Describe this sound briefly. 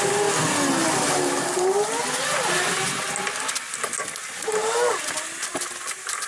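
Hand tools clinking and clicking against metal while working at a truck's front brake hub.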